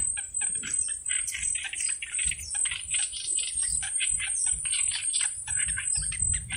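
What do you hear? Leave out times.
Yellow bittern nestlings giving quick, high begging chirps in the nest, over a steady high-pitched drone.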